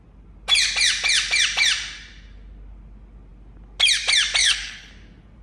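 Indian ringneck parakeet giving two quick runs of shrill, down-slurred calls: about five notes about half a second in, then four more a little after three and a half seconds in.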